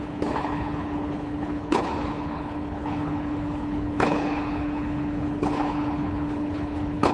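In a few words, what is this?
tennis racket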